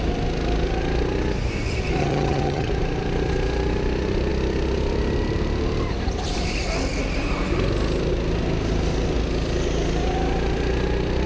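Go-kart engine heard from the driver's seat. Its pitch rises as the kart accelerates and falls away as it slows, several times over.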